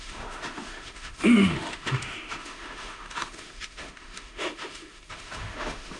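A dog panting and its paws scrabbling over sandy rock as it climbs through a cave opening, with a short, loud cry falling in pitch about a second in.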